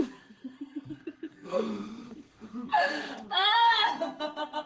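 Laughter: quick chuckling at first, then a louder, higher burst of laughing about three seconds in that breaks into rapid ha-ha pulses.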